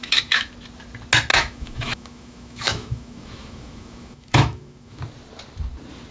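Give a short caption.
Sharp plastic clicks and taps as a clear plastic phone case and an acrylic phone grip are handled and pressed together.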